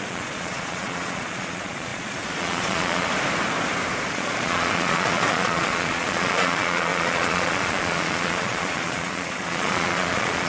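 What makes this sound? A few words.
rain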